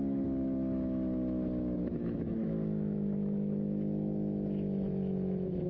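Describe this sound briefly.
MV Agusta racing motorcycle engine running hard on a circuit lap, heard from an onboard camera.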